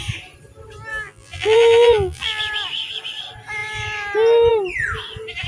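An upset cat making long, level, drawn-out meows, one about every two and a half seconds, with shorter rising calls in between.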